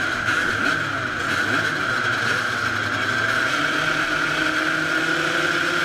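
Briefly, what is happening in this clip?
A pack of two-stroke 250 motocross bikes.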